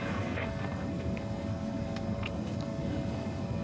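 A lioness feeding on buffalo meat, slicing it with her carnassial teeth: a few faint crunches over a steady low engine rumble.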